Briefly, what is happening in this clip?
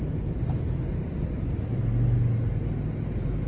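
Car moving slowly, a steady low engine and road rumble heard from inside the cabin.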